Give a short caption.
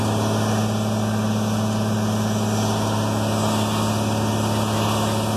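Articulating dump truck's diesel engine droning steadily under way, heard from inside the cab, holding one pitch with no gear changes: the automatic transmission won't upshift, which the driver can't account for.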